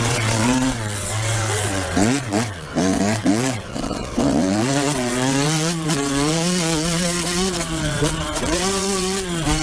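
Yamaha YZ125 single-cylinder two-stroke motocross engine being ridden hard, its pitch climbing and falling repeatedly as the throttle is worked. About one and a half to four and a half seconds in come several quick, short revs and drops in a row.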